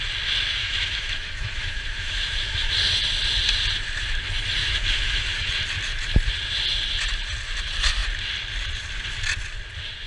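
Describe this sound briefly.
Skis sliding and scraping over packed snow on a downhill run, the hiss swelling and easing as the skier goes, with wind buffeting the microphone as a low rumble.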